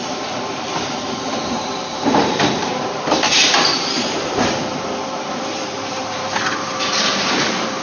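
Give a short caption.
Automatic chain-making machines running: a steady machine hum with several held tones, broken by irregular metallic clanks and clatters as links are gripped and formed.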